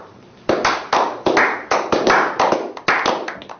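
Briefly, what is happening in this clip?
A slow clap.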